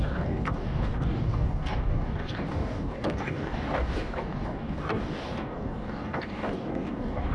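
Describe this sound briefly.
Water splashing and slapping around a one-person outrigger canoe, with irregular sharp splashes from the paddle strokes.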